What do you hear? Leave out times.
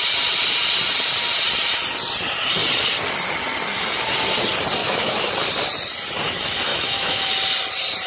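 Zipline trolley pulleys running along the steel cable, a loud steady whirring hiss with a faint whine that slowly falls in pitch as the rider slows, mixed with wind rushing past.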